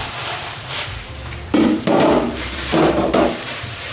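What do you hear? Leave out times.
Handling of a plastic bowl and bag in a stainless-steel kitchen sink.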